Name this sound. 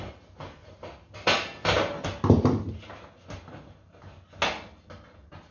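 metal panel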